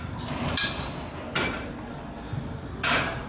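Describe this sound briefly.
Cybex multi-hip machine clanking: several sharp metal clacks and clicks as its lever arm and pad are set and moved.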